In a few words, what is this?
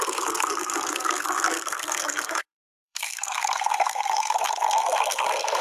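sound effect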